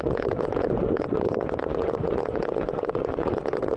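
Bicycle tyres rolling over a packed dirt and gravel path, a steady crunching crackle of many small ticks and grit.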